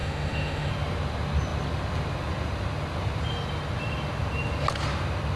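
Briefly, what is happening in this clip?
A golf iron striking the ball.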